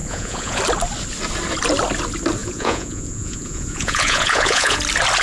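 Creek water trickling and splashing, with scattered small clicks and knocks and one sharp knock about two and a half seconds in; the water noise grows louder near the end.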